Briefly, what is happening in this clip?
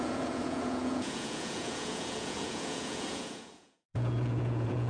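Tape-slitting and rewinding machine running: a steady whir and hiss of rolls spinning, with a few faint steady tones.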